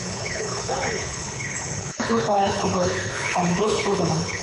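Tropical forest ambience: a steady high-pitched insect drone, with a short chirp repeating about twice a second. From about two seconds in, louder calls with sliding pitch come in over it.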